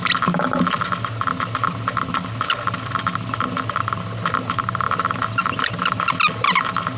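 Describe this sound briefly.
Computer keyboard keys and mouse buttons clicking irregularly as numbers are typed and entered.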